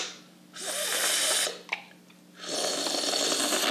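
Coffee slurped from a cupping spoon: two slow, airy sucks of air and coffee, each lasting about a second, with a short click between them. These are deliberately slowed cupping slurps that spray the coffee across the palate.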